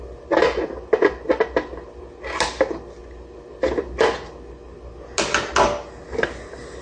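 Scissors snipping through steel mesh: a series of sharp, uneven snips, about ten over several seconds.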